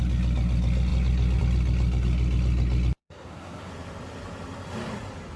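Buick Century's engine idling steadily with a deep, even exhaust note, cut off abruptly about three seconds in. After that there is a quieter, steady low rumble.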